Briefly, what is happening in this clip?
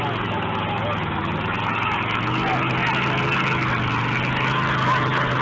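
A mud-bog truck's engine running loud and steady under load with a dense wash of noise, mixed with crowd voices.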